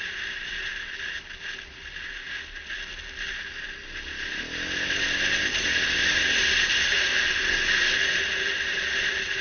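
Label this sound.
dirt bike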